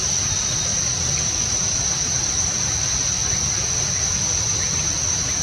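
Steady, unbroken high-pitched insect chorus, with a faint low rumble underneath.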